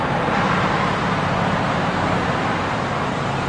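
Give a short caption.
Road traffic passing close by: truck engines and tyres, including a truck pulling a flatbed trailer.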